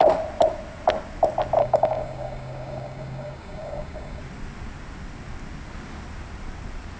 Pasac, Rjecina river, Frozen river
Throwing rocks on a frozen Rjecina river.